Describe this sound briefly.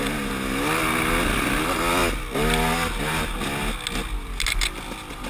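KTM dirt bike engine running under load on a trail ride, its revs rising and falling constantly with the throttle.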